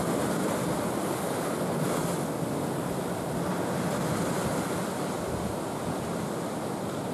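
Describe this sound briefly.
Heavy typhoon surf breaking over rocks and a concrete breakwater: a continuous rush of churning water that swells and eases as the waves break, with wind buffeting the microphone.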